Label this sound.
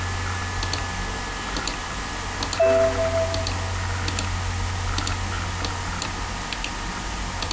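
mouse click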